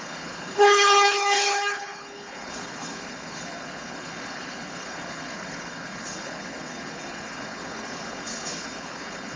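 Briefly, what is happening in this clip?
Diesel locomotive horn on a KAI passenger train.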